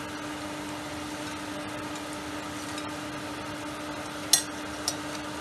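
French fries frying in hot oil with a steady sizzle over a constant low hum. About four seconds in, the metal slotted skimmer gives two sharp knocks, half a second apart.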